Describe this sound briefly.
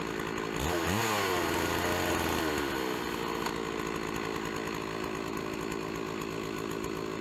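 Stihl 660 two-stroke chainsaw on a Norwood PortaMill chainsaw mill, running.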